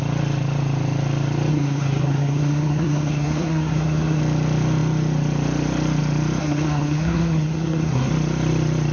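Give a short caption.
Motorcycle engine running steadily at a constant low pitch, heard from on the bike as it is ridden over a rough dirt track.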